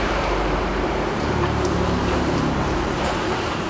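Loud bass-heavy audio playing through PA speakers, the deep bass note stepping up to a higher one about one and a half seconds in.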